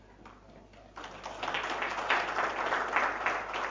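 Audience applause: many hands clapping, starting suddenly about a second in after a short quiet.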